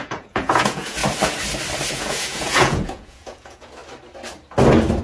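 Polystyrene foam packing insert scraping and rustling against a cardboard box as it is pulled out, with many small clicks. Near the end comes a single loud thump.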